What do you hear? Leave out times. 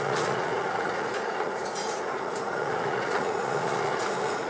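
Steady rushing of a coal forge fire burning hard, with a few faint clinks of iron rods or tongs being moved in the fire.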